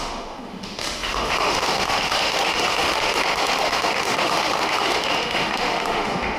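Audience applauding, beginning about half a second in as a sung number ends and tapering off near the end.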